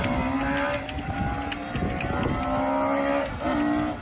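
Rally car engine accelerating hard, its pitch climbing and then dropping at gear changes, once about halfway through and again near the end.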